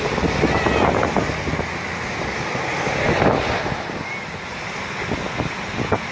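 Surf breaking and washing ashore under strong wind that buffets the microphone: a steady rushing noise with a low rumble, swelling briefly about three seconds in.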